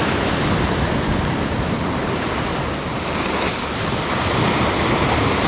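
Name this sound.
surf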